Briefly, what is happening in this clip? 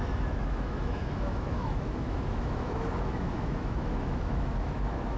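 Steady low outdoor rumble.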